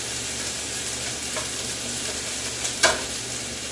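Sausages frying in a pan on a stovetop: a steady sizzle, with a few faint ticks and one sharp knock about three seconds in.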